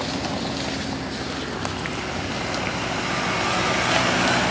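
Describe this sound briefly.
Suzuki Jimny 4x4s driving slowly past on a dirt track, their engines running with a steady low hum over the noise of tyres on the dirt.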